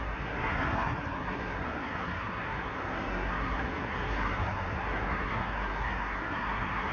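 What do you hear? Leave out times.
Road traffic.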